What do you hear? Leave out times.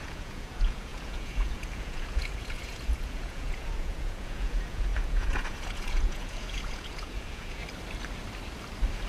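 Water sloshing and splashing around a person wading through waist-deep water, with frequent short low thumps throughout.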